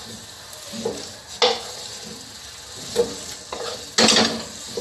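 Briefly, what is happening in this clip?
Two wooden spatulas stirring and folding a thick, sticky batch of biko (glutinous rice cooked in coconut milk and sugar) in a wok.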